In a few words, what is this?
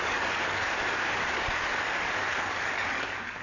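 applause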